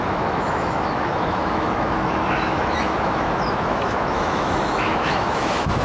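Outdoor park ambience: a steady background hush of distant city noise, with a few faint bird chirps scattered through and a soft thump near the end.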